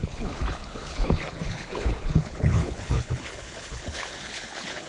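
River water splashing and sloshing from a man's swimming strokes beside the boat. Irregular low thumps run through the first three seconds or so, then it goes quieter.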